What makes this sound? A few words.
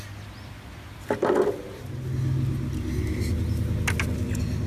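balance board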